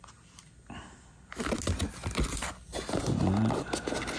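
Paper and cardboard handling: rustling, with sharp taps and clicks of a card and a box being moved, starting about one and a half seconds in. A short murmured voice sounds briefly near the middle.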